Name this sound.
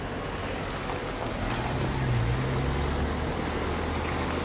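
car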